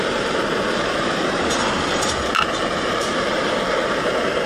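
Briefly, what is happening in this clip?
Small camping stove being lit.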